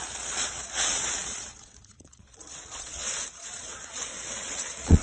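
Thin plastic shopping bag rustling and crinkling as a kitten moves about in it and a hand shifts it, going quiet for a moment about two seconds in. A soft thump near the end.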